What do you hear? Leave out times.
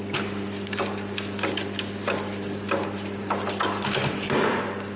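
Machine-shop sounds over a steady hum.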